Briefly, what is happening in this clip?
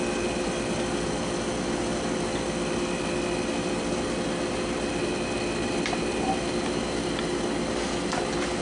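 Pot of water at a rolling boil with a thermostat and its housing sitting in it.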